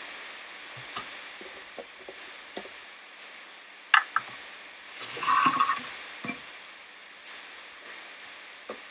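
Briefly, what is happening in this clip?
Hobart coffee mill being handled with its motor stopped.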